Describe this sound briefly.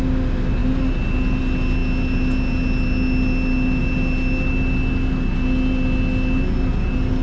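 Excavator's diesel engine running steadily under load, with a steady high whine over the engine note.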